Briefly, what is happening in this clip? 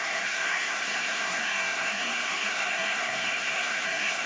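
Steam locomotive letting off steam.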